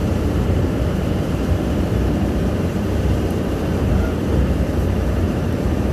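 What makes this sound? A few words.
boat engine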